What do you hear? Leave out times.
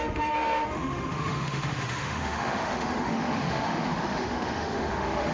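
Indian Railways train running on the rails with steady clickety-clack, heard from aboard.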